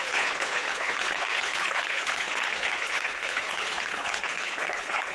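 Theatre audience applauding: dense, many-handed clapping that eases slightly toward the end.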